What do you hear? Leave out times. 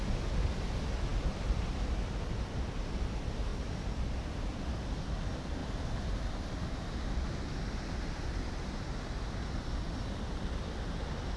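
Steady rushing of a large waterfall, the river surging over its lip and plunging down the cliff.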